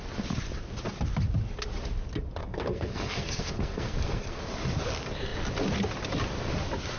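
Clothing rustling, with scattered small clicks and soft knocks, as people shift about inside a car. The sharpest click comes about one and a half seconds in.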